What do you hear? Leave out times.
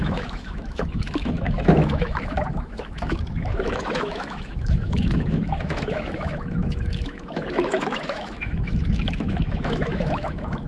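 Canoe being paddled.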